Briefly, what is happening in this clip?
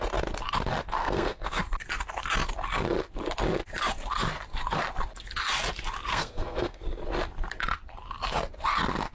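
Frozen foam ice cubes being bitten and chewed.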